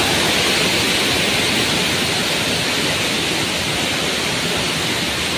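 Steady rush of a rain-swollen waterfall and its muddy torrent, a continuous hiss of white water with no breaks.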